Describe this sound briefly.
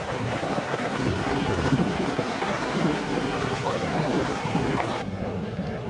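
Wind buffeting the microphone in a steady rushing noise.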